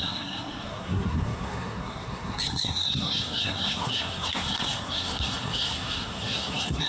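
Birds chirping rapidly and continuously from about two and a half seconds in, with a few dull thumps of a football being kicked on grass.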